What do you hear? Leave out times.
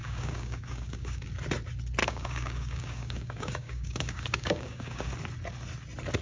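Fingers pressing into and crumbling a block of reformed gym chalk, with many small, irregular crackles and crunches as the chalk breaks apart.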